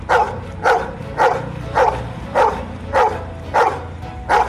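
Golden retriever barking over and over at an even pace, about two short barks a second, eight or nine in all.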